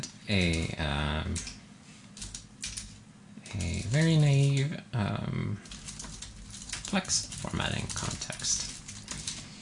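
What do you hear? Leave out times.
Typing on a computer keyboard, a run of quick key clicks.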